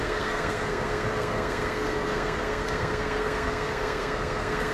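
A steady machine hum with one constant tone, and a few faint ticks as small wires and parts are handled.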